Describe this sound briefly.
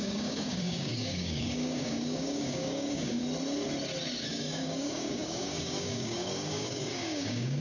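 Single-turbo Toyota Supra MK4's inline-six engine revving up and down again and again.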